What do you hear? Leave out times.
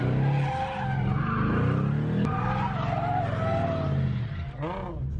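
Chevrolet Camaro drifting on a track, heard from inside the cabin: its tyres squeal in long stretches with a few short breaks, while the engine revs rise and fall.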